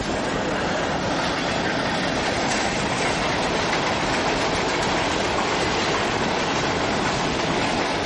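Amusement-park train running steadily along its track, with a continuous, even rumble.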